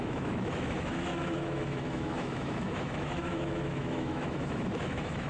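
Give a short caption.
Propeller aeroplane engine droning steadily as the plane flies over.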